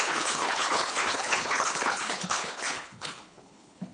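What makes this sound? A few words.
applause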